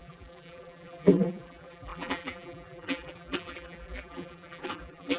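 Crushed ice being crunched between the teeth in short, irregular crunches, a few a second, with one louder thud about a second in.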